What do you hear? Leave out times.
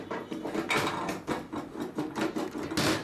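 Metal clanking and knocking as a Mercedes-Benz power steering rack is set into a bench vise on a steel bench and the vise is wound tight.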